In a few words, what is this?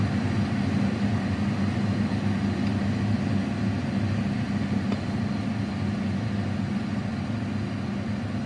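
machine hum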